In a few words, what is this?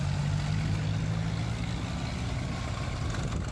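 tractor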